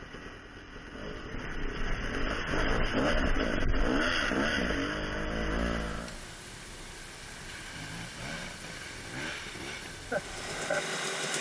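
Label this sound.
dirt bike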